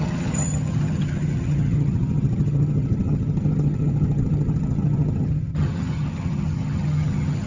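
Rally car engines running at low revs as the cars roll slowly: first the Opel Kadett C coupé's four-cylinder with a fast, even throb, then, after an abrupt change about five and a half seconds in, the BMW E30 M3's four-cylinder engine.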